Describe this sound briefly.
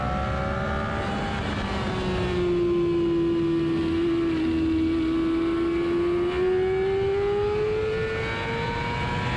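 Motorcycle engine running hard at high revs around a racetrack.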